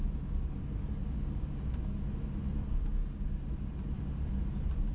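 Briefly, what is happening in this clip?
Airliner cabin noise while taxiing after landing.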